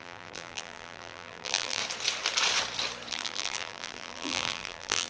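Crinkling and rustling from close handling, in two spells, with a few light clicks.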